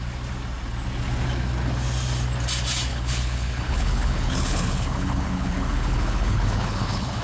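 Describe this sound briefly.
Diesel engine of heavy earthmoving machinery running steadily, with a few short knocks.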